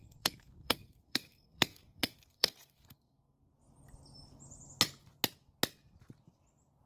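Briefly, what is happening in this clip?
A hammer tapping a tool to drive a stuck remnant of hub seal out of a wheel hub.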